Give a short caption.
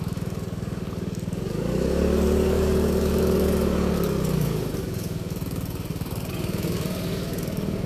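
Motorcycle engine running at low speed.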